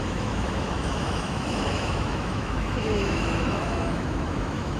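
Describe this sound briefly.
Steady road traffic noise, an even low hum with no single event standing out.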